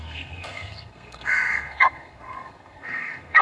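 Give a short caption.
Grey francolin calling.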